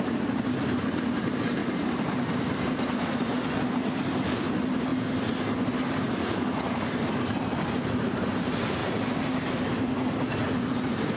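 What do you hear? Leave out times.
Double-stack intermodal container train's well cars rolling past at close range, steel wheels clattering over the rails in a loud, steady rumble with a constant hum running through it.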